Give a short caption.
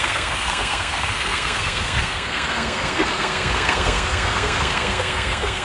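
Steady rushing and trickling of water in a geothermal hot spa pool, close to the microphone.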